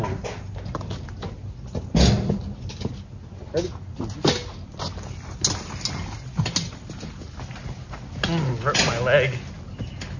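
Wheelbarrows loaded with mulch being pushed and tipped: scattered knocks and rattles, the loudest about two seconds in, with brief voices, strongest near the end.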